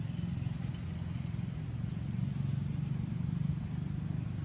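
Steady low mechanical hum over constant background noise, unchanging throughout.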